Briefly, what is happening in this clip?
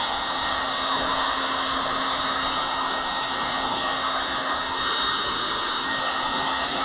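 Handheld hair dryer blowing steadily, heating transfer foil so it bonds to the purse's textured surface.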